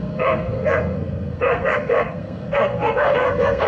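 Street dogs barking in short, sharp barks: a few spaced barks, then a quicker run of about half a dozen near the end.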